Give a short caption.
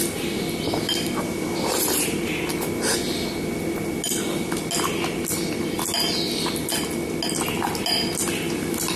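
Hand-eating from a glass bowl of milk-soaked bread: frequent light clinks of fingers against the glass, with a few longer wet slurps as milk and bread are sucked off the fingers.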